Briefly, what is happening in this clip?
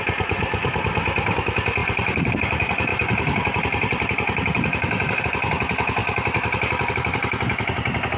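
Single-cylinder diesel engine of a two-wheel power tiller running with a rapid, steady chugging beat as it is driven on cage wheels into a flooded paddy.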